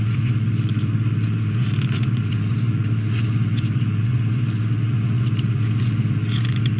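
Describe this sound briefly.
Steady low machine hum, with a few small clicks and taps from a small screwdriver and plastic model parts being handled.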